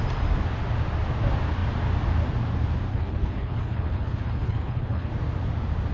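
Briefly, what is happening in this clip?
Steady city traffic noise, mostly a low rumble.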